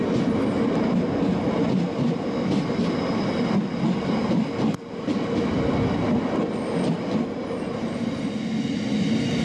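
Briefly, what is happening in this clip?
Freight trains of bogie tank wagons rolling past at speed: a steady rumble with a rapid clatter of wheels over rail joints.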